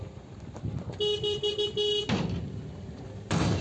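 Car horn honking in a quick series of short toots, followed near the end by a loud bang.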